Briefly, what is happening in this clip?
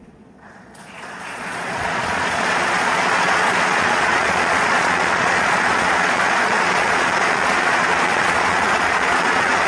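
Steady rushing water sound, an even hiss with no rhythm or pitch.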